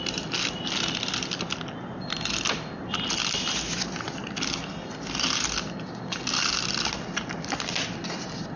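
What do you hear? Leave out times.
Paper handling: an envelope being folded and pressed flat, with paper rustling and crinkling and a few sharp clicks and taps.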